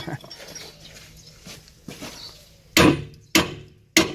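Three sharp hammer blows on a steel tractor tyre bead breaker tool, about half a second apart and starting about three seconds in, each with a short metallic ring. The blows drive the tool's foot in between the rim and the tyre bead.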